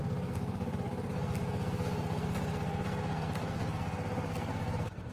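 A motorboat's engine running steadily while the boat is under way, with scattered clicks over it. Near the end the level drops suddenly and the engine note changes.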